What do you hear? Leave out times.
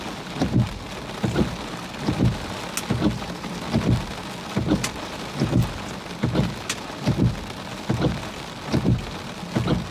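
Heavy rain falling steadily.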